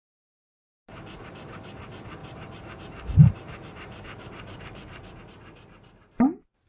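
A dog's rapid, rhythmic breathing, starting about a second in and fading out after about six seconds, with one dull thump partway through, the loudest sound here, and a short rising swish near the end.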